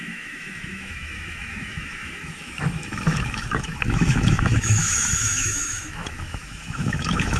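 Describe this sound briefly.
A scuba diver breathing through a regulator, heard underwater.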